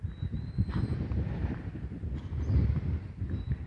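Low, irregular rumbling with many soft knocks: handling noise on a handheld camera's microphone as it is moved through a field. A faint, thin, high tone sounds briefly near the start and again near the end.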